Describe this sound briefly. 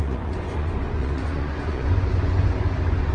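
Diesel engine and drivetrain of a Scania N230UD double-decker bus, heard from inside the lower deck as the bus drives along.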